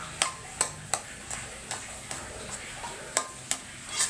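Metal spatula tapping and scraping against a wok while stirring fried rice, giving about eight sharp, irregularly spaced clicks.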